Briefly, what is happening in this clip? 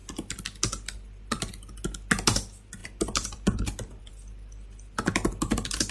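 Typing on a computer keyboard: runs of quick key clicks in several bursts with short pauses between them.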